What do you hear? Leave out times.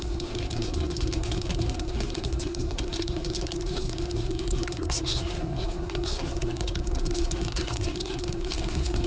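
Close-up mukbang eating sounds: a hand squishing and mixing oily biryani rice and curry, with wet chewing, as a run of small sticky clicks and crackles. A steady low tone holds underneath.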